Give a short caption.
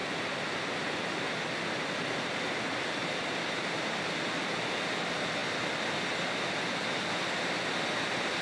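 Steady, even hiss of recording noise.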